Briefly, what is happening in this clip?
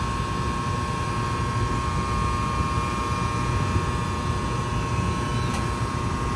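NJ Transit ALP-46A electric locomotive running its onboard equipment, a steady drone of blowers with a whine on top.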